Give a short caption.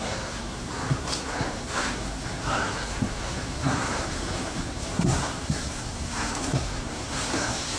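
Two men grappling on a carpeted mat: hard breathing and short exhalations, with bodies and gloves scuffing on the mat and scattered soft thumps.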